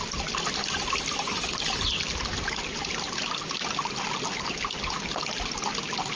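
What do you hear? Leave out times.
Water trickling steadily.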